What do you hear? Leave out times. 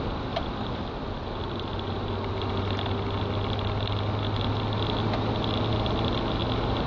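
Honda Civic's D15B7 1.5-litre four-cylinder engine, fitted with an AOMA cone-filter intake, running at a steady speed while driving, heard from inside the cabin over road noise.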